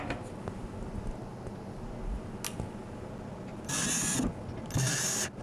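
Cordless drill driving a screw into the top panel of a flat-pack storage unit, in two short runs about a second apart near the end, with a few small handling clicks before.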